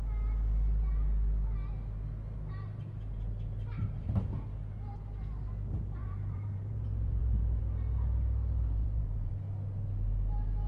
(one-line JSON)
{"title": "北寮村保安宮, Huxi Township - In the square", "date": "2014-10-21 15:50:00", "description": "In the square, in front of the temple, Small fishing village\nZoom H2n MS+XY", "latitude": "23.60", "longitude": "119.67", "altitude": "8", "timezone": "Asia/Taipei"}